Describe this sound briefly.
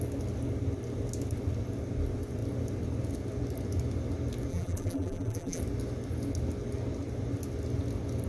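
Split firewood logs burning in a wood stove: scattered small crackles and pops over a steady low rumble.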